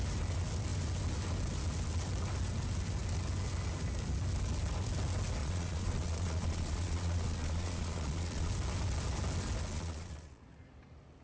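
Heavy rain pelting a moving car, together with tyre noise on the flooded highway, heard from inside the cabin: a loud, steady wash with a deep rumble. It cuts off abruptly about ten seconds in.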